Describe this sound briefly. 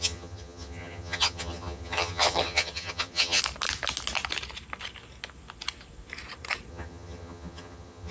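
Small metal fidget springs being handled and picked apart where they are tangled together, giving light clicks and rattles.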